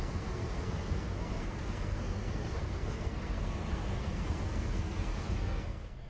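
A passenger ferry's engines rumbling low while its propeller wash churns the water as the boat turns, with wind buffeting the microphone. The upper hiss cuts away suddenly near the end.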